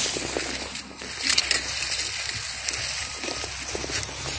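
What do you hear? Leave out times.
Footsteps crunching and rustling through dry leaves and grass, uneven and irregular.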